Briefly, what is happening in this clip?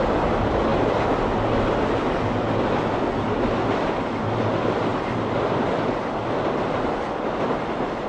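Fast JR Freight container train passing over a steel girder railway bridge: a steady loud rumble with the clickety-clack of the wagons' wheels over the rail joints.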